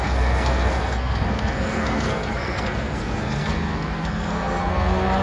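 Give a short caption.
The 1890 Cockerill steam tram locomotive runs past on tram rails and draws away.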